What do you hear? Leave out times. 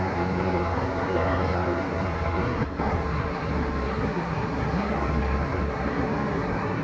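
Steady low rumble of airport apron noise coming through the open-slatted boarding walkway.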